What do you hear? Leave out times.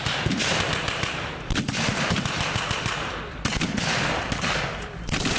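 Battle-reenactment gunfire with blanks: bursts of machine-gun fire mixed with rifle shots, loud, dense and almost continuous.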